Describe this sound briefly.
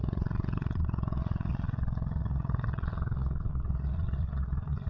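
Motorcycle engine running steadily while riding, a dense low rumble mixed with wind noise on the microphone.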